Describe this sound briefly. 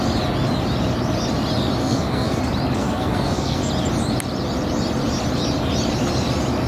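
Many small birds chirping continuously over a steady low hum.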